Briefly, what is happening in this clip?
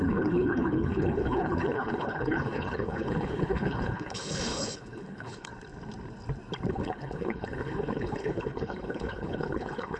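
Scuba diving heard underwater through the camera housing: exhaled bubbles gurgling and rushing past in swelling bursts.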